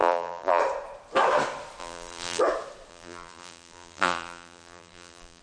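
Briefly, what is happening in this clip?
Dogs barking at langurs, about a dozen sharp barks.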